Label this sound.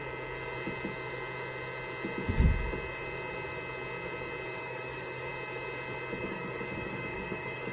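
electrical hum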